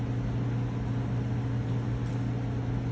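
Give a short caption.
Steady machine hum: a low, even drone with several evenly spaced overtones above it, unchanging throughout.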